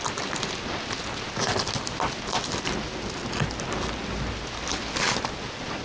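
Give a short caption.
Tweezers and fingertips picking and pressing at green gel blobs under thin plastic film on a towel, giving faint scattered crinkling clicks and small squishes.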